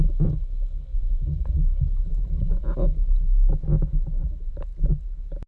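Muffled underwater noise picked up through an action camera's waterproof housing: a steady low rumble with scattered knocks and clicks, cutting off about five and a half seconds in.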